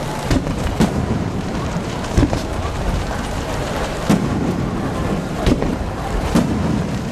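Aerial firework shells bursting: six sharp bangs spread unevenly over about nine seconds, over a steady hiss of rain.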